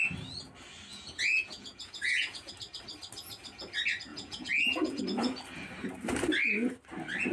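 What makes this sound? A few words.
cockatiel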